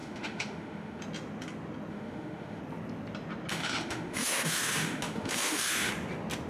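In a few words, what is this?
power ratchet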